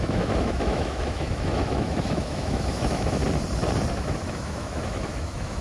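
Ocean surf washing onto a sandy beach, with wind buffeting the microphone in a steady low rumble.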